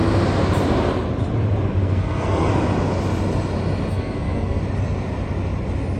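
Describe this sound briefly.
A coach bus's diesel engine running as the bus drives along the runway.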